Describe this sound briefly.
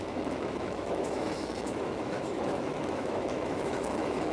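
Argo Parahyangan passenger train running at speed, heard from inside the coach: a steady rumble of wheels on the rails, with scattered faint clicks.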